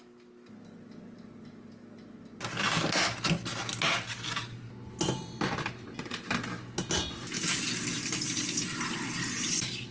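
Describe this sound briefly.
Kitchen work: dishes and utensils clattering.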